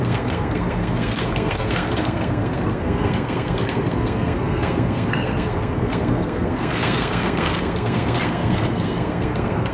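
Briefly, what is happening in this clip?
Plastic candy wrappers crinkling and rustling as hands rummage through a tray of packaged candies, in irregular small crackles over a steady low hum.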